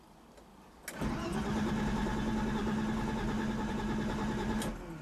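A BMW E30's starter motor cranking the engine after a click, for about four seconds, without it catching, then winding down as the key is let go. The engine turns over but won't fire, and no fuel pump hum is heard: the owner takes it for a dead fuel pump.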